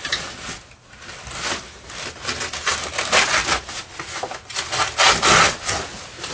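Scissors cutting up through a camper's heavy canvas, an irregular run of cuts with the fabric rubbing, the loudest a little past five seconds in.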